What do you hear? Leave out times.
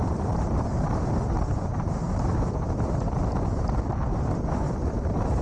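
Steady, loud wind rush on a hood-mounted microphone on a 2006 Mini Cooper S driving at a constant pace, with low road and engine noise underneath.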